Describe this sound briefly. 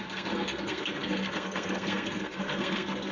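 Heavy rain falling on the car, a dense steady patter, with a low steady hum underneath.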